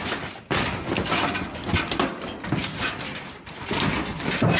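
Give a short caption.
Irregular crunching, scraping and knocking as someone clambers through dry leaves and rubble past rusty sheet metal, with the camera rubbing and bumping close against things.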